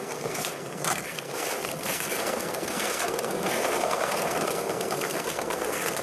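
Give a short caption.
Skateboard wheels rolling over concrete paving, a steady rough roll that slowly builds.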